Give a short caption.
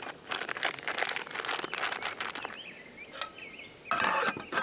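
Plastic bag crinkling and crackling as slightly frozen smoked turkey is broken up into a cooking pot.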